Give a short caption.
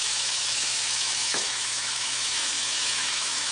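Hot oil sizzling loudly and steadily where a splash of water has hit tomato paste frying in it, while it is stirred with a spoon.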